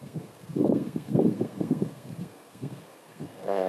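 Handling noise from a handheld microphone: a few soft, irregular rubbing bumps in the first two seconds. A voice begins just before the end.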